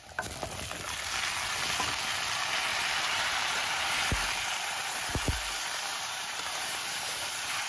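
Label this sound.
frying food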